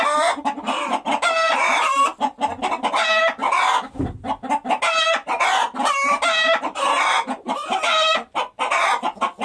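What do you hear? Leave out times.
Hens clucking and cackling, short calls following one another almost without a break.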